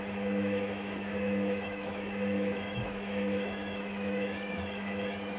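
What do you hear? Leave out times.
Hoover Dynamic front-loading washing machine with its drum spinning at a steady speed.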